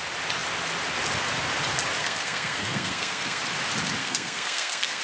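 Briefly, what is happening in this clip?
Steady rain falling on grass and a wet path: an even hiss dotted with many small drop taps, holding at one level throughout.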